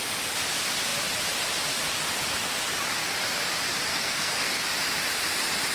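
Steady, even hiss of static-like noise at a constant level, covering every other sound, with no voices or events heard through it.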